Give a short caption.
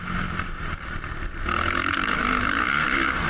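Dirt bike engine revving up and down again and again as it is ridden hard around a motocross track, heard from the rider's helmet camera.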